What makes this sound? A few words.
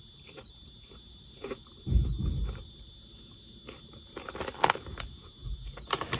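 chewing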